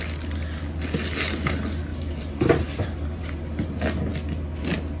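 Soft handling noises of items being moved and set down: a few light knocks and rustles, the clearest about two and a half seconds in, over a steady low hum.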